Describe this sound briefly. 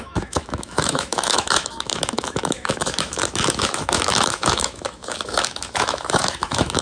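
Plastic blind-bag toy packet being opened.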